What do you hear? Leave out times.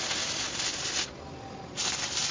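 Wire-feed (MIG) welding on a steel tube car frame: three runs of steady crackling sizzle.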